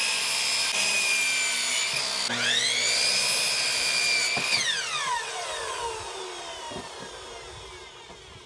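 Delta miter saw's motor running at full speed as it cuts a wooden board, with a high whine over the noise of the blade in the wood. The whine dips briefly and spins up again about two and a half seconds in. It is released about four and a half seconds in, and the blade winds down with a falling whine over about four seconds.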